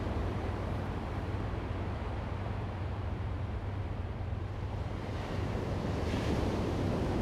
東林海濱公園, Lieyu Township - At Waterfront Park
At Waterfront Park, Sound of the waves
Zoom H2n MS +XY
福建省, Mainland - Taiwan Border, 4 November 2014